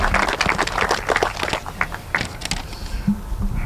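Scattered applause from a small audience, dense clapping that thins out and fades away about halfway through.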